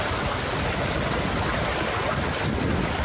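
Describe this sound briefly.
Water rushing and churning through a breach in a beaver dam as the channel drains, with wind buffeting the microphone and a few faint splashes from a rake working in the water.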